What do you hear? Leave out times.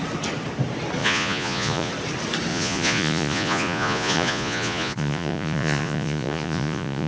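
Classroom background of faint children's chatter, with paper number cards being handled and shuffled on a wooden desk and a few light knocks.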